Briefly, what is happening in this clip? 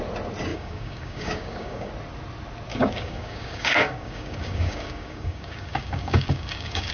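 Butter melting in a frying pan over a gas burner.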